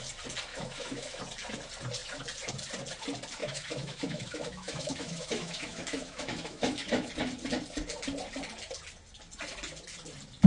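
Water splashing, with one loud knock near the end.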